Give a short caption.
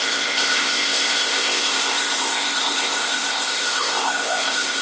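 Ninja countertop blender running on high, blending cut strawberries with almond milk: a loud, steady motor whine that starts abruptly and holds an even pitch.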